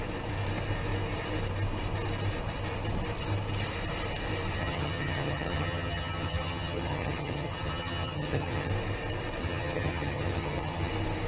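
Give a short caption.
Slow-rolling vehicle running steadily, with a low hum and thin high whines that come and go and shift slightly in pitch.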